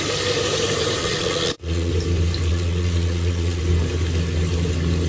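Chicken and onion-tomato masala sizzling as they fry in a clay handi, a steady hiss. About two seconds in the sound cuts off for an instant and comes back with a steady low hum under the sizzle.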